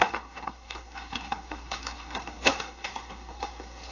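Plastic packaging being opened by hand: irregular crinkling and small clicks as the wrapping of a microphone pop filter is pulled apart.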